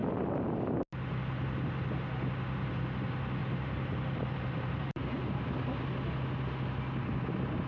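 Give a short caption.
Small harbour service boat's engine running with a steady low drone under wind and water rush on the microphone.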